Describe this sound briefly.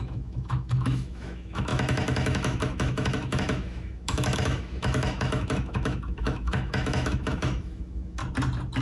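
Keys being pressed on a Keychron K2 mechanical keyboard with Gateron Brown switches: scattered single clacks with short runs of quick keystrokes.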